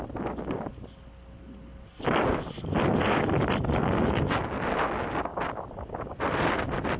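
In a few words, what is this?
wind noise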